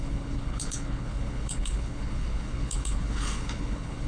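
Computer mouse button clicks: three quick double clicks about a second apart, over a faint steady electrical hum.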